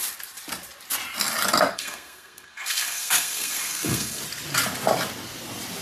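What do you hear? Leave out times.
Scattered handling noises: a long metal burner pipe on a rubber hose being moved and knocked against the clay tandoor.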